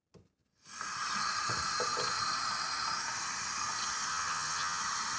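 Bathroom sink faucet turned on about half a second in, then tap water running steadily into the sink.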